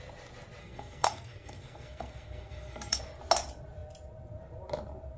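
Stainless steel bowl clinking as hands knead chopped banana flower with gram flour in it: several sharp knocks against the bowl, each leaving a short metallic ring, the loudest about three and a half seconds in.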